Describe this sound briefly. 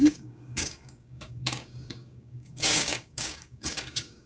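Small plastic mini building bricks clicking and clattering in irregular bursts as hands spread and sort a loose pile of them on a mat.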